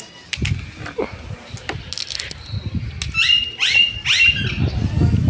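Wings of a large green parrot flapping as it takes off, with a few sharp knocks in the first half. About four short bird calls falling in pitch follow a little past the middle, with low flapping noise near the end.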